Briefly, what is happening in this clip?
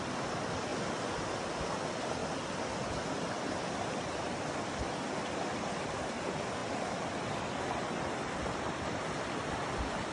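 A fast river rushing and splashing over rocks in shallow rapids: a steady, unbroken sound of running water.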